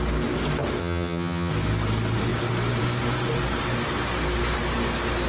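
Small cordless handheld vacuum cleaner's motor running with a steady whirring hum, with one short click about half a second in.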